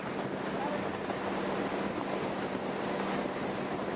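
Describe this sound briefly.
Motorboat underway at speed, water rushing past the hull and wind buffeting the microphone, over a steady engine hum.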